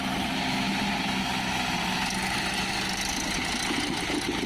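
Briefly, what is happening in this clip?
Swaraj 843 XM tractor's diesel engine running steadily under load, hauling a loaded trailer through deep mud.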